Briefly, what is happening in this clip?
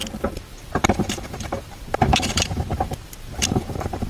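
Small metal screws clinking and rattling in a plastic dish as fingers pick through them, with scattered clicks of small metal parts being handled.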